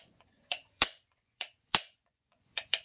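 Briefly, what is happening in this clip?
Hammer blows on a homemade rivet punch, setting the rivets that fasten a new lining to a truck's drum-brake shoe. About fourteen sharp metal strikes come in an uneven rhythm, many in quick pairs.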